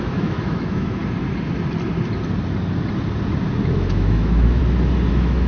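Van running on the road, engine and tyre noise heard from inside the cabin. About three and a half seconds in, a deep, steady drone sets in and it grows a little louder.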